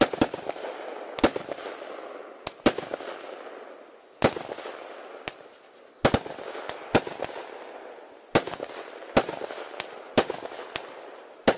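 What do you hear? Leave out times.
Aerial fireworks bursting overhead.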